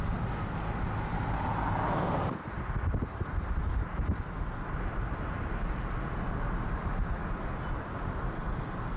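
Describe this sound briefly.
A motor vehicle driving: steady engine and road noise.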